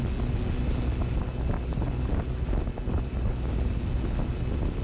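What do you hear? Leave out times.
Steady noise of a quadcopter drone's spinning propellers heard through its onboard camera, with heavy wind rumble on the microphone and a thin, steady high whine.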